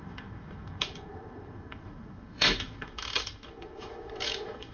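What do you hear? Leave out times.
Socket wrench on an extension bar working 10 mm bolts loose from a motorcycle engine's aluminium crankcase: scattered metallic clicks and taps of the tool.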